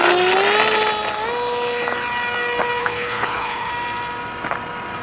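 Brushless electric motor and propeller of an RC Hawk Sky glider whining steadily at full power as it climbs away. The pitch sags early, then steps up about one and a half seconds in and holds, with a few faint clicks over it.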